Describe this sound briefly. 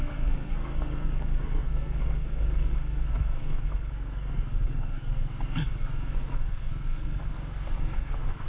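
Motorcycle engine running steadily under way, a continuous low rumble with occasional light rattles.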